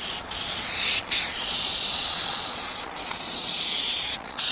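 Dupli-Color aerosol spray paint can hissing as it sprays paint onto a truck hood, in passes broken by four brief pauses.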